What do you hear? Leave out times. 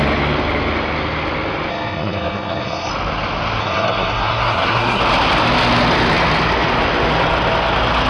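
Diesel farm tractors running as a procession of them drives past one after another, the engine noise swelling as each comes near and easing off in between.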